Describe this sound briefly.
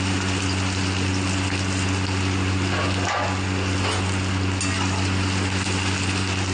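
Hot oil sizzling in a kadhai on a gas stove, under a steady low hum.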